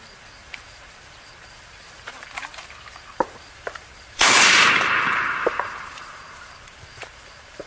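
A single shotgun shot fired skyward at a flying dove, about halfway through, its report rolling away over about two seconds.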